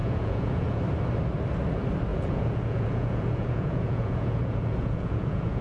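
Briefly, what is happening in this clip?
Inside the cabin of a 2018 Mitsubishi Space Star 1.2, its small three-cylinder engine running hard near top speed (about 175 km/h) under steady wind and road noise. Later the engine note settles lower as the car slows to about 150 km/h.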